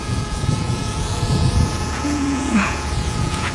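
DJI Mavic Air quadcopter drone hovering high overhead, a faint steady propeller hum, with wind rumbling on the microphone.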